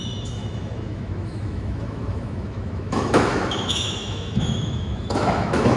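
Squash rally: the ball is struck by rackets and smacks off the walls in sharp knocks, about three seconds in and again near five and a half, while court shoes squeak on the hardwood floor near the start and in the middle.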